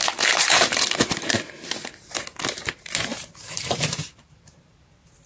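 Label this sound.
foil wrapper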